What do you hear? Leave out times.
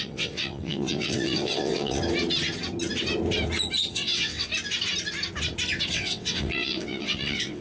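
Aviary finches, including zebra finches, calling with many short chirps amid fluttering wings, over a low steady hum.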